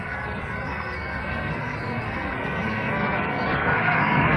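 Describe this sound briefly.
Airbus A380's four Rolls-Royce Trent 900 jet engines on landing approach and touchdown, passing low.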